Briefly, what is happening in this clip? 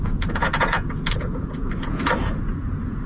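Light metallic clicks and clinks of a ratchet and sockets as sockets are tried on a bolt.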